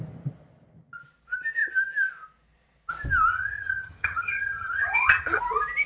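A low noise fades out over the first second. Then a single whistle with a wavering pitch starts, breaks off briefly and comes back. From about five seconds in, several overlapping whistles with sliding pitches join it.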